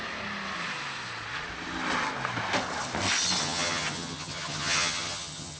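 BMW race car's engine revving up and down in pitch as the car slides off the wet track onto grass and gravel. From about two seconds in to about five seconds, a gravelly clatter of stones and debris spraying against the car rises over the engine, with sharp cracks as it hits.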